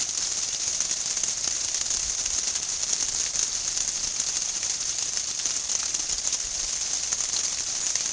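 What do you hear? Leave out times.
Small waterfall trickling and splashing over stacked stone into a garden pond: a steady, even hiss of falling water.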